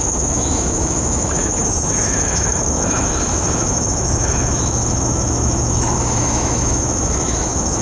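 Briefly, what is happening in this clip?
Insects trilling in one steady, high-pitched, unbroken trill, with a few faint short chirps scattered over it.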